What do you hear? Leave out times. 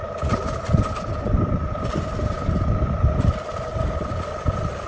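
Belt-driven wood lathe running with a steady motor hum, while a long turning tool cuts and scrapes the spinning wooden dish, giving an uneven rough grinding underneath.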